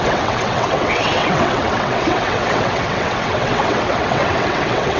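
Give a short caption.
Stream water flowing steadily.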